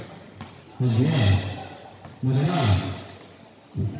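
Loud wordless shouts from a voice, repeated about every second and a half: one fading at the start, then two more about a second and two and a half seconds in, each swelling in pitch and dying away.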